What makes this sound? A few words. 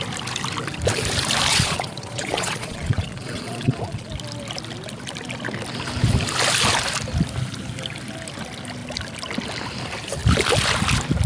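water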